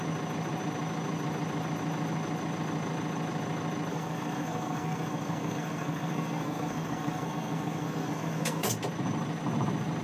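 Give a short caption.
Fermec 860 backhoe loader's diesel engine idling steadily, heard from inside the cab, with a thin high steady turbo whine over the engine note.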